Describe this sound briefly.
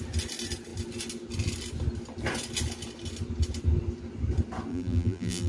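Handling noise of a plastic bottle and small stones: scattered light clicks and taps with low bumps, over a steady low hum.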